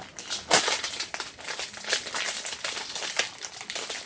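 Plastic blind-bag wrappers crinkling and crackling in the hands as they are handled and opened.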